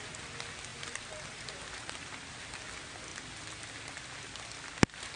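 Steady rain falling on tree leaves, with scattered drop ticks and one sharp, loud click about four and a half seconds in.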